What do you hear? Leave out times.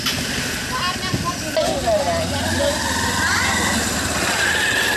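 A small engine running steadily at idle, with people's voices in the background.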